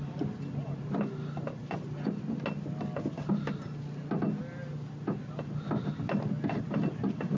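Irregular clicks and knocks from a jack-stand hat with a T-shaped nut being pushed into the car's jack point and turned to lock it in place, the loudest knock about halfway through. A steady low hum runs underneath.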